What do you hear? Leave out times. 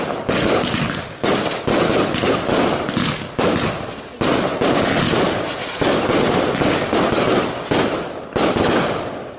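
Fireworks display: a rapid, continuous barrage of aerial shell launches and bursts, bang after bang.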